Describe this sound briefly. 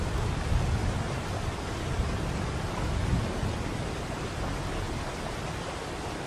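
Waterfall pouring, a steady rushing of falling water with a deep rumble underneath.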